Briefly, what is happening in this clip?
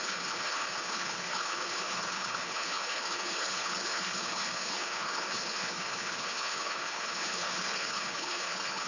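Narrow bench belt sander running steadily with a metal tool held against the belt, grinding it and throwing sparks; a continuous even whir with a gritty grinding hiss.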